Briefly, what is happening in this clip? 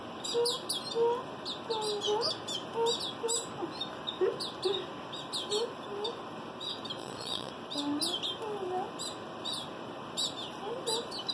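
Young canaries chirping over and over in quick short high calls, begging as they are hand-fed.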